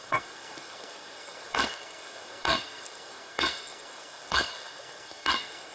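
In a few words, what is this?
stone hammer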